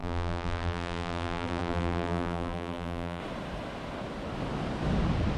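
Small waves breaking and washing up a sandy beach, with wind buffeting the microphone in low rumbling gusts that grow stronger about four and a half seconds in.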